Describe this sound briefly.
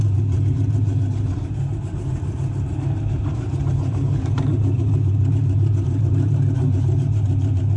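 Belt-driven electric meat grinder running steadily, its electric motor giving a loud, steady low hum as raw meat is fed through and minced.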